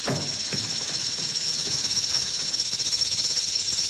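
A loud, steady high-pitched buzzing hiss with a thin whistle-like tone running through it.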